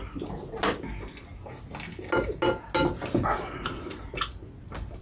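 Spoons and chopsticks clinking and scraping against ceramic bowls during a meal: several separate sharp clinks spread over a few seconds.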